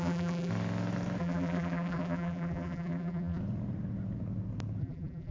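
1970 Plymouth Duster 340's 340 cubic-inch V8 running through original 1970s Thrush mufflers on a 2.25-inch exhaust as the car drives away. The exhaust note fades as it pulls off, leaving a steady low rumble. A brief click comes about four and a half seconds in.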